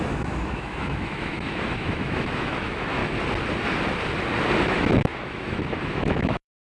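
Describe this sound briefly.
Wind rushing over the microphone of a camera on a moving bicycle, with road noise, swelling a few times.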